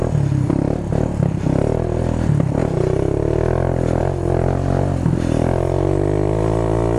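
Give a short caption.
A 250 ATV engine running under a rider.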